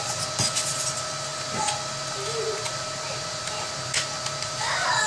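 Light clicks and taps of die-cut cardboard pieces being handled and pressed together to assemble a miniature house, with one sharp click about three and a half seconds in, over a steady faint background hum.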